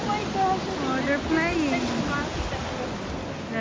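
Ocean surf washing in over a rock shelf, a steady rush of breaking whitewater, with voices talking over it through the first half.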